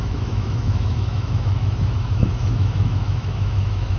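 Diesel locomotive engine running with a steady low drone as the train approaches along the curve.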